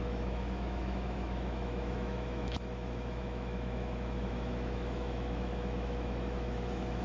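Steady hum of pizza-shop kitchen machinery, the exhaust hood and oven fans, with a low drone and a held mid-pitched tone running through it. A single click comes about two and a half seconds in.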